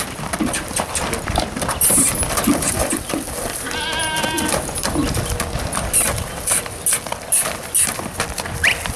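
Hooves of an American Quarter Horse stallion thudding on dirt as it trots and canters around its handler. About four seconds in comes a short quavering animal call.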